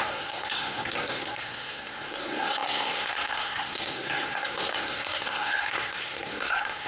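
Garlic cloves and a basil leaf sizzling faintly in olive oil in a nonstick frying pan, with light clicks of a metal fork pushing them around the pan. The sizzle and fork clicks get busier from about two and a half seconds in.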